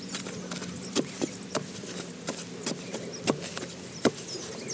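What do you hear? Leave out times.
Metal-bladed digging spade chopping into dry, hard clay soil to dig out a field crab burrow.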